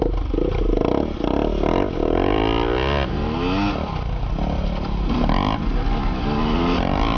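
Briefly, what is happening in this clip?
Enduro motorcycle engine heard from on board the bike, revving up and dropping back again and again as it rides a dirt trail, over a constant low rumble.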